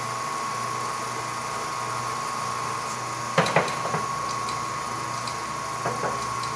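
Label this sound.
lathe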